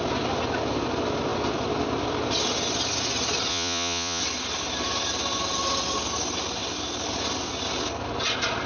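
Homemade engine-driven circular saw bench (gergaji srekel) running steadily, its blade ripping lengthwise through a teak log. The loud hiss of cutting starts about two seconds in and stops about seven and a half seconds in. Two sharp knocks follow near the end.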